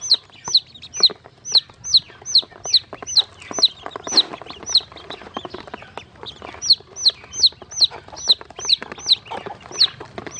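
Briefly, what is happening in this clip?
Chicks and ducklings peeping.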